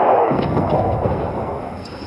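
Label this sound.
missile explosion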